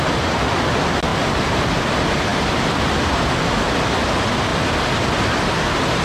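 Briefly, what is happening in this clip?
Steady rushing of falling water from a small cascade pouring into a pool.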